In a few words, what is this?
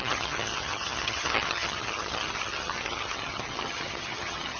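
rain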